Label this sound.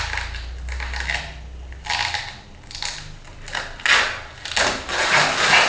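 hand work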